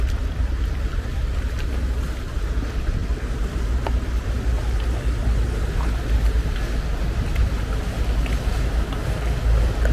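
Steady low rumble of a boat engine, with a few faint clicks scattered through it.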